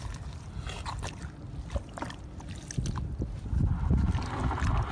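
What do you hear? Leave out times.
A hand digging and scooping wet mud and seawater out of a hole on a tidal mudflat.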